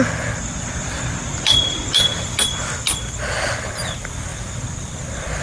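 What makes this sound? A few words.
fence rail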